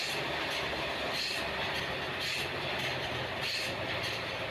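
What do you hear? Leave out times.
Sawmill at work on a large mahogany log: a steady low engine drone under a constant rushing noise and a running string of sharp ticks.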